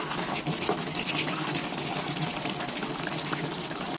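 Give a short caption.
A slotted spatula stirring and scraping stuffed eggplant curry in a pan, with scattered clicks and scrapes against the pan over a soft sizzle of the simmering masala.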